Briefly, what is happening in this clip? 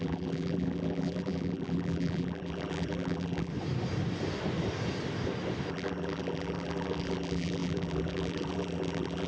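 Loaded coal hopper cars of a freight train rolling past: steady steel wheel-on-rail rumble with irregular clicking over rail joints and light wheel squeal.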